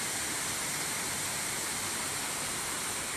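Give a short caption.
Waterfall plunging into a rocky pool: a steady, even rush of falling water.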